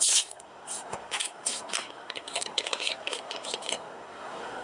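Plastic screw cap of a small Sprite bottle being twisted open: a short loud hiss of escaping carbonation near the start, then a run of small plastic clicks and crackles as the cap turns.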